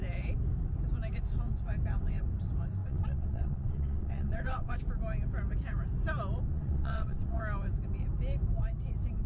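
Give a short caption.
Steady low rumble of road and engine noise inside a moving car's cabin, loud on the microphone, with a woman talking over it.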